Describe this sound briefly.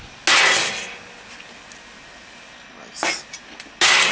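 Large kitchen knife chopping through a grilled chicken onto a wooden cutting board: four heavy chops and one lighter one.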